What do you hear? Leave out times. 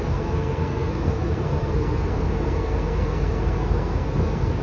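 Steady low rumble and hum of a ro-ro passenger ferry's machinery and ventilation, heard on its open deck.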